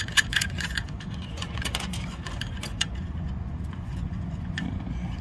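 Light clicks, taps and rubbing from hands working insulated motor wires through a fan motor's plastic junction box and handling a metal connector locknut, over a steady low hum. The clicks are busiest in the first few seconds, with one sharper tap about half a second in.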